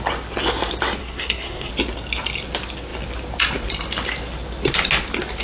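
Close-miked wet chewing and lip smacks of a mouthful of saucy seafood, with scattered short sticky clicks as sauce-covered fingers pick through the seafood.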